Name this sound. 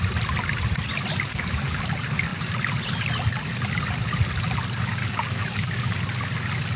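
stream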